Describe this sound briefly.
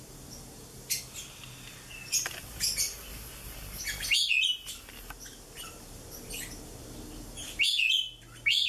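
A caged black-collared starling calling: a long run of short chirps and whistles mixed with harsh squawks.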